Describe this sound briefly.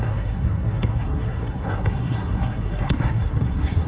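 A football kicked on artificial turf during play.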